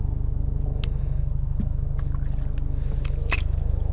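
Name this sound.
boat motor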